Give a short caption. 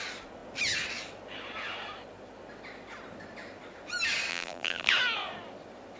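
Red-billed choughs calling in flight: a long series of high, harsh screeches, some single and some in quick pairs, coming at irregular intervals.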